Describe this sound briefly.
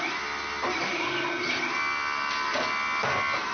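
Electric hydraulic pump and drive motors of a 1:6 scale RC Locust 752 skid steer loader whirring as it works the bucket and turns, the whine's tone shifting several times.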